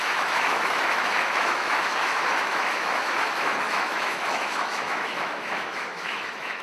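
Audience applauding, starting all at once and fading gradually over the last few seconds.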